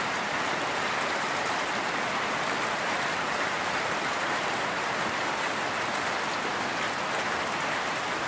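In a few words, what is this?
rain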